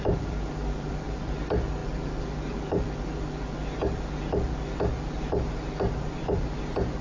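Voice-coil actuator from a GenePix 4000B microarray scanner's scan stage, driven back and forth by a function-generator sine wave, knocking against its end stops. Short, sharp clicks speed up from about one a second to about two a second as the drive frequency is raised.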